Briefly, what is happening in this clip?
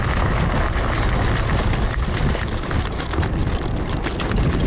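Recumbent bicycle's tyres rolling over a gravel road, with a steady crunch and many small clicks of loose stones, and wind buffeting the microphone.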